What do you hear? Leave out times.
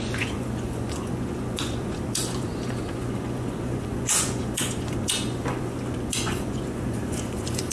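Messy eating of Buffalo Wild Wings chicken wings.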